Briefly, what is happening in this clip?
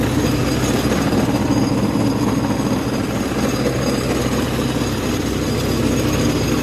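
Rice huller husking paddy, running steadily under load with its drive engine: a loud, continuous mechanical running that does not change.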